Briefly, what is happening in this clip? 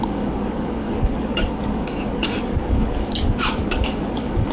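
Plastic spoon scraping and clicking against a plastic yogurt cup, with soft eating and mouth sounds; faint, irregular short clicks that come in small clusters.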